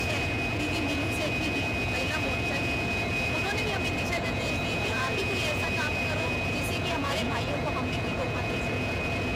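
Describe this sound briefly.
Railway locomotive running at standstill: a loud, steady engine rumble with a constant high whine, and a woman talking under it.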